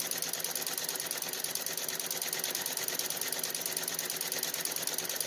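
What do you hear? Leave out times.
Feiyue nine-needle embroidery machine running, its needle bar stitching at a fast, steady, even pace.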